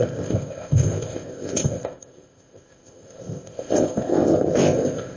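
Metal buckles and rings of a horse halter clinking and jangling as it is handled, with soft rustling. A short quiet pause in the middle, then more clinks about three and a half seconds in.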